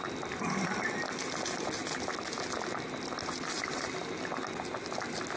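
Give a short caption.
Chicken stew simmering in a cast iron potjie pot, the sauce bubbling with many small pops and ticks.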